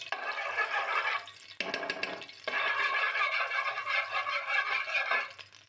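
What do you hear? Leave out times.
Metal spoon scraping and stirring in an aluminium pot.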